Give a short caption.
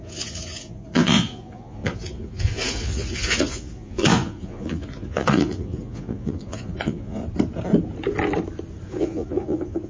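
Scattered small clicks, knocks and rustling.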